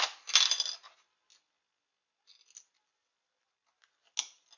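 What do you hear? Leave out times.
Hands working on plastic laptop casing parts: scattered clicks and taps of plastic.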